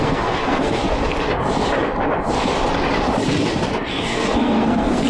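Moving passenger train heard from an open coach doorway: a steady rumble and rattle of wheels on the rails, with many small irregular knocks mixed in.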